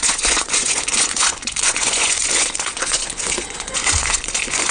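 Crinkly plastic wrapper of a trading-card pack crackling and crinkling as it is pulled open and handled, a dense run of quick crackles.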